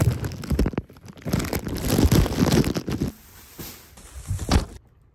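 Plastic packaging crinkling and rustling as a plastic-wrapped dog bed is pulled out of its box and handled, loud and dense at first, then quieter, with a single thump about four and a half seconds in.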